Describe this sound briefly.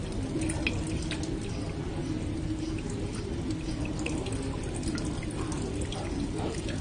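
Fuel trickling and dripping from a motorcycle carburetor's float-bowl drain into a container as the bowl is drained, with small scattered drip ticks.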